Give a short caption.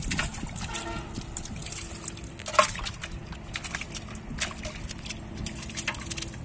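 Pond water sloshing and trickling as hands work through a seine net full of fish and prawns.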